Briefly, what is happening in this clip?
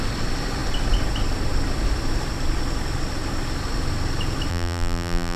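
Vehicle engine running at idle.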